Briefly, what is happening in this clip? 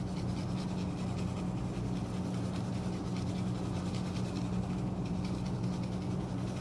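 A steady low hum, with faint dry rustling and scratching as grated coconut is shaken from a plastic packet onto rolled-out dough.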